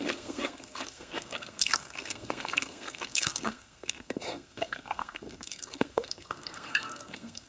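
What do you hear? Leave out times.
Close-miked chewing and biting of cheesy shepherd's pie: soft mashed potato, ground beef and melted cheese, with wet mouth smacks and some crunch from the crisped cheese crust. The sounds come as a continuous, irregular stream of clicks and squelches.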